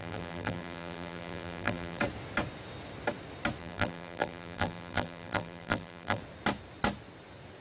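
Hammer blows, a steady run of about fourteen sharp strikes at close to three a second, after a couple of lighter taps.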